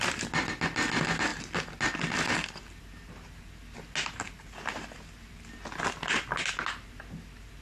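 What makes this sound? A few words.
plastic bag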